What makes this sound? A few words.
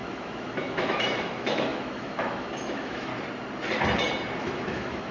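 oven rack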